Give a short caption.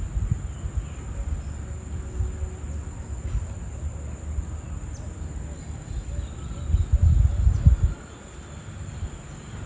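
Insects keeping up a steady high-pitched drone, with faint scattered bird chirps.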